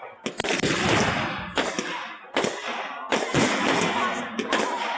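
Aerial fireworks shells bursting overhead in a quick series of sharp bangs, about two a second, with a stretch of crackle about a second in. Recorded through a phone that heavily compresses the audio.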